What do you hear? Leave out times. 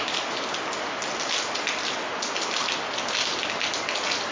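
Steady rain: an even hiss with many separate drop hits close by.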